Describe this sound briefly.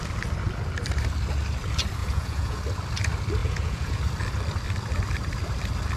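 Steady rush of flowing river water with a low rumble of wind on the microphone, broken by a few short, sharp clicks.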